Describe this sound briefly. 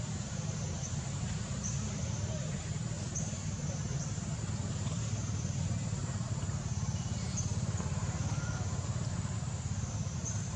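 Steady high-pitched drone of insects, with a low rumble underneath and a few faint clicks.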